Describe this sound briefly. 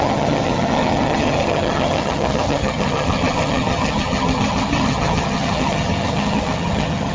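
Freight train cars rolling past, a steady rumble with the wheels clicking rhythmically over the rail joints.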